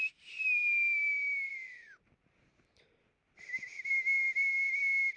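A dog whining in high, thin cries: a short whine, then a long one that falls in pitch as it ends. After a pause of about a second and a half, a second long whine starts, held at one pitch with little breaks in it.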